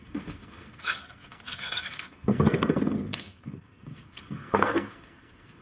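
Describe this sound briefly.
Steel parts clinking and knocking as a bicycle sprocket cluster is handled on a steel plate.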